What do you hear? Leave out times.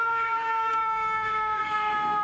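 Sirens of FDNY fire apparatus responding.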